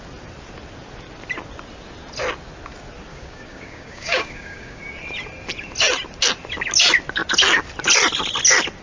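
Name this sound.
bird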